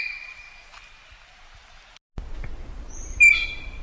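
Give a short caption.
A blue magpie calling.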